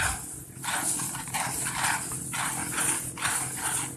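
Soaked, sprouting rice seed being stirred by hand in a basin to coat it evenly with Furadan insecticide granules: a faint, repeated rustling of wet grain in short strokes.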